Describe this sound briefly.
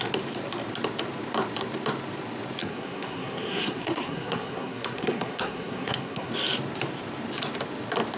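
Irregular small clicks and taps of a metal crochet hook and rubber bands against the plastic pegs of a loom-band board, with brief soft scratchy rubbing as bands are pulled over the pegs.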